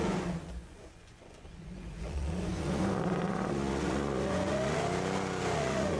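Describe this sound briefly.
The Morrvair off-road rig's engine revving hard as it drives through soft sand.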